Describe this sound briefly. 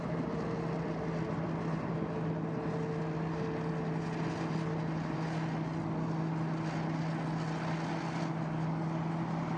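Caterpillar D8K crawler tractor's six-cylinder diesel engine running at steady speed under load while pulling a 463G hydraulic scraper through topsoil, a constant low drone without changes in pitch.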